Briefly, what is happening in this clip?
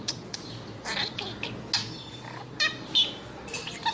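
Budgerigar chattering.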